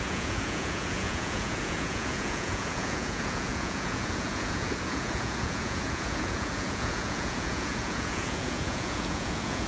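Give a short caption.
Floodwater pouring over a mill dam's spillway into churning water below.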